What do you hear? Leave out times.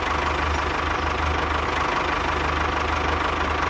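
Mini DIY tractor running steadily with an engine-like drone while it pushes sand with its dozer blade.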